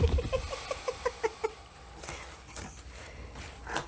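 A woman laughing in a quick run of short 'ha-ha' bursts for about a second and a half, then a few soft snips and rustles of scissors cutting fabric.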